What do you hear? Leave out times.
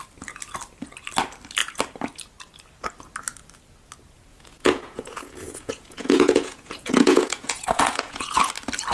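Close-miked chewing and crunching of bulb-shaped candies bitten off a string: a steady run of small crackly bites.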